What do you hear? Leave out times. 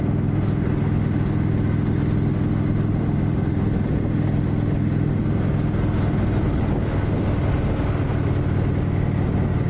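2015 Indian Roadmaster's Thunder Stroke 111 V-twin engine running steadily while the motorcycle cruises, under a constant rush of riding noise.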